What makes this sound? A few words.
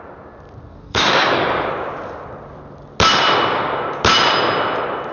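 rifle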